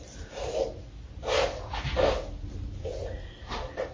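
Hairbrush drawn down through long hair to work out knots: a few faint swishes, spaced irregularly.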